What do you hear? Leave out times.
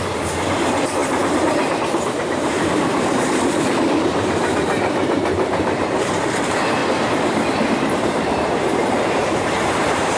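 Double-stack intermodal train's loaded container well cars rolling past: a steady sound of steel wheels running on the rails, with brief sharp clacks and squeals now and then.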